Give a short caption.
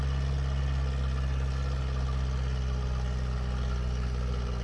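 Zetor 7045 tractor's four-cylinder diesel engine running steadily while driving, heard from inside the cab.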